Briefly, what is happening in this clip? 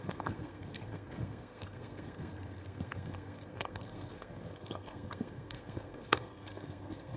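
Close-miked eating by hand: chewing and mouth sounds as rice and side dishes are eaten, with small clicks of fingers against the plate.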